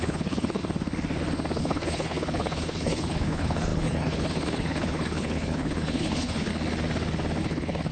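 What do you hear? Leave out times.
UH-60 Black Hawk helicopter in flight, its main rotor and twin turbine engines making a loud, steady drone with a low hum underneath.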